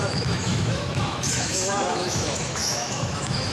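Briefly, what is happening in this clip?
Basketball bouncing on a wooden gym floor during play, with players' voices calling out, echoing in a large sports hall.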